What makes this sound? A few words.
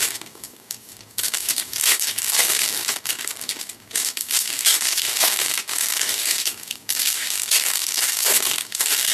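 card pack wrapper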